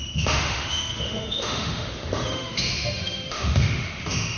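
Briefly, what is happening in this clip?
Badminton doubles rallies: rackets smacking the shuttlecock again and again, with court shoes squeaking on the mat and feet thudding.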